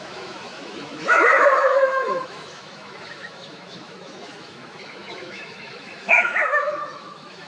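Two drawn-out animal calls, each about a second long, with a falling tail: one about a second in and one near the end.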